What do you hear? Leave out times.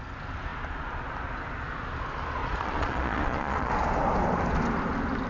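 A car passes along the street.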